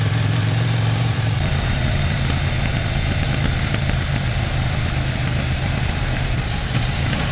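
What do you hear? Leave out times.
KTM 790 Duke's 799 cc LC8c parallel-twin engine through its stock exhaust, heard from onboard while riding, the engine note rising and falling with throttle and gear changes.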